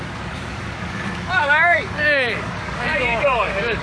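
A steady low engine rumble, with people's voices over it from about one and a half seconds in.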